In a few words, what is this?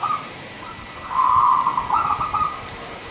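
zebra dove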